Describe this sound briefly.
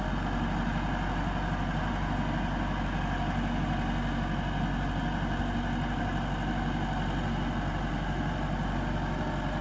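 Massey Ferguson 385 tractor's four-cylinder diesel engine running steadily under load as it pulls a rotavator and plank through flooded mud.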